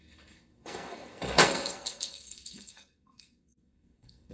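Rustling, then a cardboard box of dry pasta knocked off a kitchen counter hits the tile floor about one and a half seconds in, with a clatter of pasta rattling inside that dies away over the next second or so.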